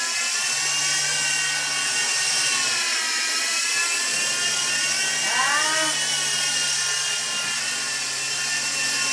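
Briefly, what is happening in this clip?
SKY WOLF toy RC helicopter flying: its small electric motors whine steadily over the hiss of the spinning rotors.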